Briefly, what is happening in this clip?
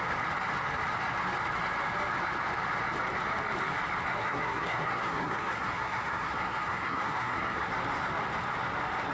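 HOn3 model train, double-headed by two small steam locomotives, running along the layout's track.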